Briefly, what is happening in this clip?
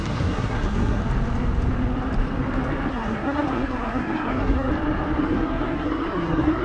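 Modded Lectric XP e-bike's electric motor whining under way, its pitch slowly rising and falling as the speed changes, over a low rumble of wind and tyres.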